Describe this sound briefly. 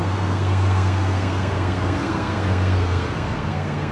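Low engine hum of a passing vehicle over a steady wash of traffic noise.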